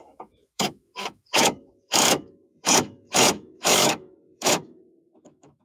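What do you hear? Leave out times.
Bolts on a metal A-arm guard being tightened with hand tools.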